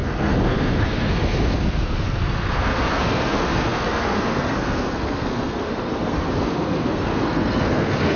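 Ocean swell surging and breaking against a rock ledge, white water washing and foaming over the rocks in a steady rushing wash.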